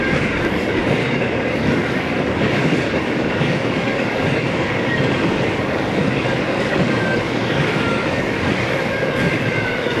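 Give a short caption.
Freight cars of an intermodal stack train rolling past at steady speed: a continuous rumble with clattering wheels over the rail joints and a few brief, faint wheel squeals.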